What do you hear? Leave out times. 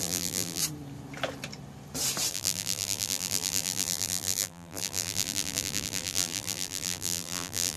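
A hand scrub brush scrubbing a vinyl golf-cart seat in fast back-and-forth strokes, stopping briefly a few times.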